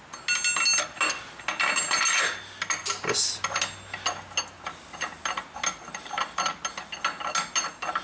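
Steel primary-clutch puller clinking and rattling against the hub of a Polaris RZR's primary clutch as it is fitted and threaded in by hand: a quick run of sharp, ringing metal clicks that starts about half a second in and dies away near the end.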